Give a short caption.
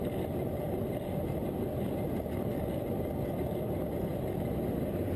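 Steady wind buffeting on the microphone of a bike-mounted camera while an electric bike rides along at speed, mixed with tyre noise on asphalt.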